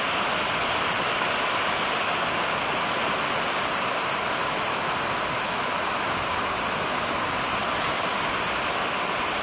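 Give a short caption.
Fast mountain stream rushing over rocks: a steady, unbroken rush of water.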